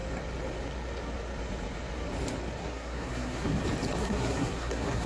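Steady rushing background noise. From about three seconds in, a run of light clicks and clinks comes in: a spoon in a small dish, mixing potato starch with water into a slurry.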